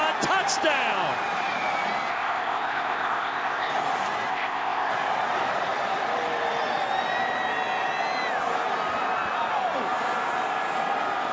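Stadium crowd cheering steadily after a touchdown, a dense wash of many voices with no single voice standing out.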